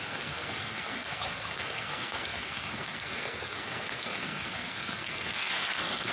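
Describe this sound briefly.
Steady hiss of light drizzle falling.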